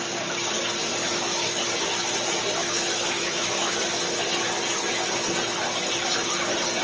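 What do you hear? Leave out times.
Bathtub tap running steadily into the tub, an even hiss of water with a faint hum beneath it.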